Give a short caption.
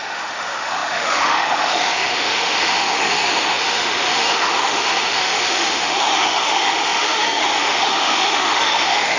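Propane torch flame hissing steadily while it heats a copper sweat joint for soldering.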